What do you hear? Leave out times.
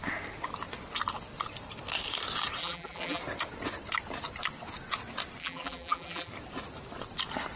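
Close-up eating sounds of cooked snake meat being bitten and chewed: many short crunches and mouth smacks, irregular and spread through the whole stretch. Under them runs a steady high-pitched insect drone.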